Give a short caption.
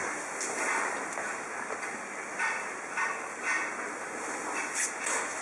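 Scattered light taps and clicks of hands and utensils handling food on a plastic cutting board and countertop while sandwich layers of bread and bacon are put in place, over a steady low hiss.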